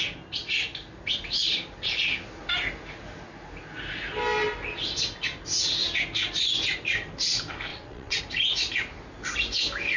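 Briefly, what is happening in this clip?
Budgerigar chattering in quick, short chirps and warbles.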